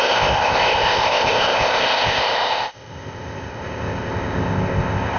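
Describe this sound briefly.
Intermodal container train's wagons rolling past at speed.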